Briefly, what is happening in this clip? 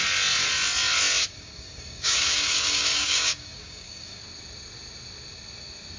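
A small grinding disc on a bench grinder's spindle grinds the teeth of a spiral-bevel differential pinion gear.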